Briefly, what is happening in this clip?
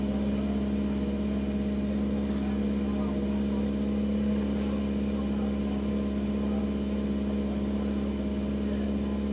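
BR Standard Class 7 steam locomotive standing, with escaping steam hissing over a steady droning hum.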